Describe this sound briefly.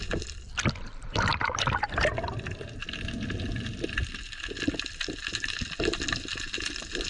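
Muffled underwater sound picked up by an action camera in its waterproof housing during a spearfishing dive: water gurgling and rushing against the housing, with several louder rushes and knocks, over a faint steady whine.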